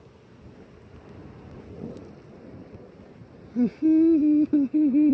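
Steady noise of rain and wind in a thunderstorm. About four seconds in, a man lets out a loud, drawn-out "woo" yell, held on one pitch with a slight waver until the end.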